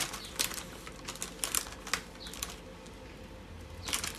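Small clear plastic bags crinkling in the hands in short irregular spells, as loose diamond-painting drills are sorted into them.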